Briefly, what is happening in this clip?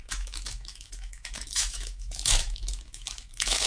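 Foil trading-card pack being torn open and its wrapper crinkled, in irregular rips and crackles.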